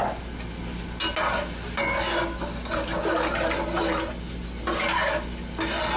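Long metal spoon stirring raw long-grain rice and water in an aluminum pot, swishing and scraping in irregular strokes as the salt is mixed in before cooking.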